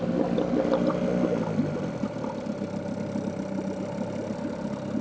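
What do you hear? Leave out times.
A small Johnson two-stroke outboard being pull-started: about four hard rips of the recoil starter cord without starting.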